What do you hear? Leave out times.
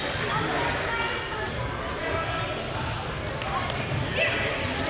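Youth basketball game in a gym: a basketball bouncing on the hardwood and sneakers squeaking, with spectators' voices and shouts echoing around the hall.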